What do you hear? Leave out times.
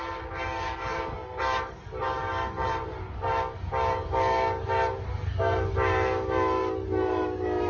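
Amtrak GE Genesis diesel locomotive's multi-note air horn played as a horn show: a long run of short toots and held blasts, growing louder as the train approaches, the chord dropping in pitch as it goes by. The loud rush and clatter of the passing train follows.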